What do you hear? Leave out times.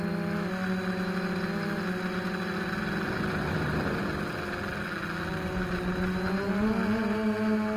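Four electric motors and carbon-fibre propellers of a Hoverthings Flip Sport quadcopter, heard from its own onboard camera: a steady multi-tone hum with beating between the motors, its pitch wavering as the throttle changes.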